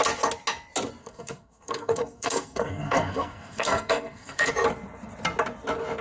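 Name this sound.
work light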